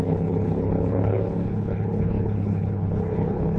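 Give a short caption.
Motorcycle engine heard from on the bike while cruising steadily on an open road.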